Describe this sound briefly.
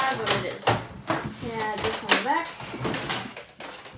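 A boy's low, unclear talk with the plastic clicks and rattles of a Nerf Elite Delta Trooper blaster being handled.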